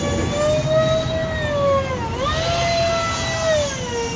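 Twin 70 mm electric ducted fans of a Freewing Su-35 RC jet whining high overhead as it flies a loop: the whine dips about one and a half seconds in, rises again, then settles to a lower pitch near the end. A low rumble runs underneath.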